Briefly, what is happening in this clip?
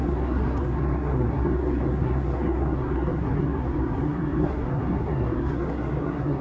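Steady cabin noise of a jet airliner in flight: a low rumble with a hum on top from the engines and the airflow past the fuselage.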